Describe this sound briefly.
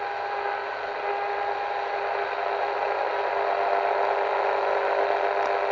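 Medium-wave (AM) radio band noise.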